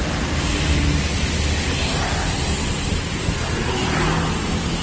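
Street traffic driving past close by: a Suzuki Carry angkot minibus and motor scooters with their engines running, over a steady rumble of traffic.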